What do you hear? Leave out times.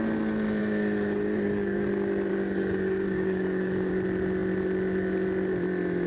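Sport motorcycle engine heard from on board at track speed, with wind rush.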